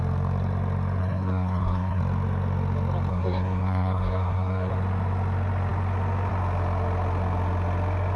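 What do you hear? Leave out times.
Diesel farm tractor engine running steadily under load as its cage wheels churn through a flooded paddy.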